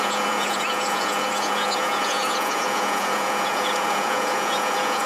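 Jet airliner noise heard inside the cabin: a loud, even rush with several steady whining tones that never change.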